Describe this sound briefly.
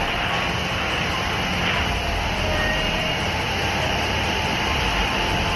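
Plasser & Theurer 08-16 multi tie tamper (ballast tamping machine) running on the track, its Deutz F8L413F air-cooled V8 diesel and working gear making a steady, dense machinery din.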